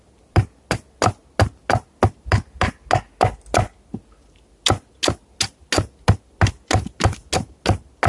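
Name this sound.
wood chopping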